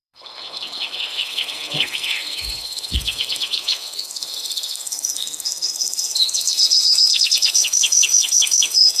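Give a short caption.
Birds singing.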